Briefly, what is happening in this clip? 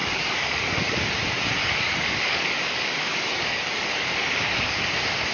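Waterfall pouring down a steep rock face: a steady rush of falling water, even and unbroken.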